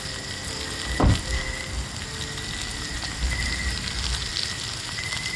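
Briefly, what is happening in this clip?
Fish fillets and asparagus sizzling steadily in a cast-iron skillet over a portable gas burner.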